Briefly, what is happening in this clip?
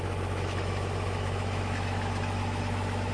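5.9 L Cummins 24-valve inline-six diesel idling steadily just after a cold start, in its cold-weather high idle, which at this temperature is meant to run on three cylinders.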